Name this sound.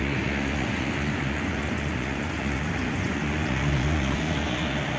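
traffic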